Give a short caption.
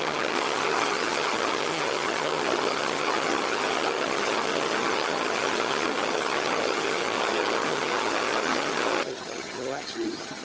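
Water pouring into a narrow canal lock chamber through the opened paddles as the lock fills, churning around the boat's bow.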